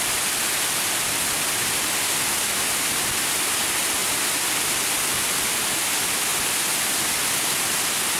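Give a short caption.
Water pouring over a stepped weir, a steady, unbroken rushing with much hiss in the high range.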